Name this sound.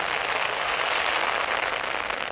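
fireworks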